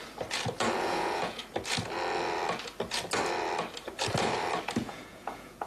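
Irregular sharp mechanical clicks and clatter, with two short rattling runs about a second and one and a half seconds in, thinning out near the end.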